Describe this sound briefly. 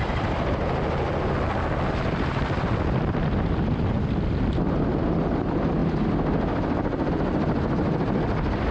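Helicopter rotor and turbine noise, steady and loud, heard from the open door of the cabin with wind buffeting the microphone.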